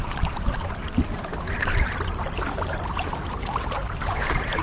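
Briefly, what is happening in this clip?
River current flowing steadily, over a constant low rumble.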